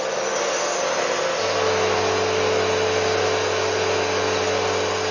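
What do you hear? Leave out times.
Wood-Mizer LT40 portable band sawmill running.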